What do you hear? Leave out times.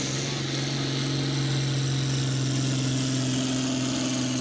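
Farm tractor engine running hard under load while pulling a weighted sled.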